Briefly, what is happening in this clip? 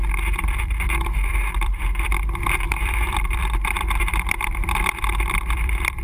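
ATV engine running steadily as the quad rides a rough trail, with many small knocks and rattles from the bumps.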